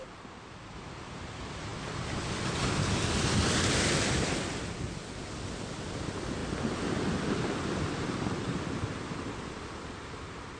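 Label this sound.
ocean waves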